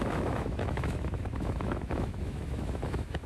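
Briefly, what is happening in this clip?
Wind buffeting the microphone: a loud, gusting rumble, heaviest in the low end.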